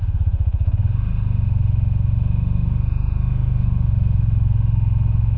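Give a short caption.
Motorcycle engine running steadily while riding.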